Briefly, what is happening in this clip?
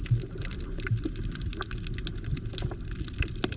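Muffled underwater sound picked up by a camera filming a reef: low rushing water noise with scattered clicks and crackles.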